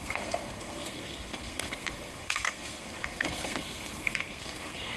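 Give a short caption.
A spoon clicking and tapping against a plastic plate as sticky minced pork paste is scooped off and patted into patties: irregular sharp clicks.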